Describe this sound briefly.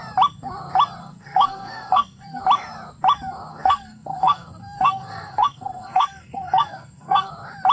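White-breasted waterhen calling.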